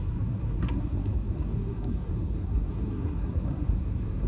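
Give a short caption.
Steady engine and airflow rumble of an Airbus A320-200 as heard inside the cabin during the descent.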